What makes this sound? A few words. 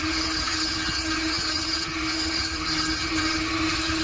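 rotary tool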